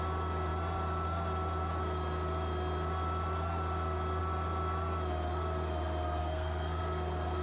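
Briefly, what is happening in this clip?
Oliver 77 tractor's six-cylinder engine running steadily under load as it pulls a plow through the soil.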